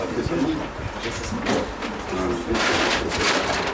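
Indistinct talking in a room, with rustling and handling noises that grow louder in the second half.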